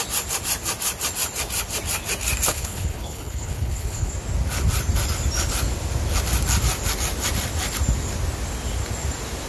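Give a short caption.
Hand saw cutting through a dead tree branch in quick back-and-forth strokes, in four bouts with short pauses between.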